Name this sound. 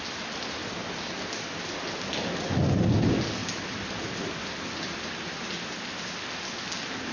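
thunderstorm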